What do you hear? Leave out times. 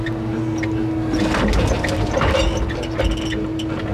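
Timber truck's loader crane loading logs: a steady hydraulic drone under repeated clatters of logs knocking and thudding onto the load.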